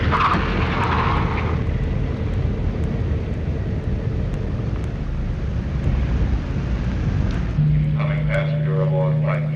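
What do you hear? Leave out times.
Propeller airliner's piston engines droning through a landing approach and touchdown.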